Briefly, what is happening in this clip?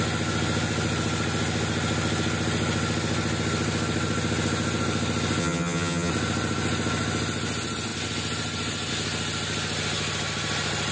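Engine-driven band sawmill running steadily with an even engine drone.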